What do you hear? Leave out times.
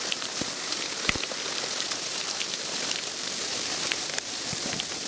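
Hailstones falling and striking the ground and nearby surfaces in a dense, steady hiss.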